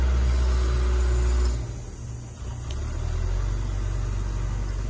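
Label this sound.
engine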